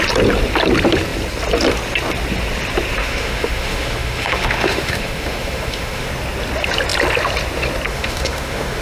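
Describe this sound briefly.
Shallow sea water splashing and sloshing in irregular bursts as a set net's float line is hauled in by hand.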